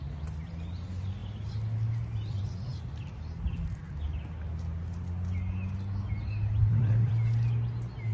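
Small birds chirping in short repeated calls over a low, steady motor hum that gets louder about six and a half seconds in.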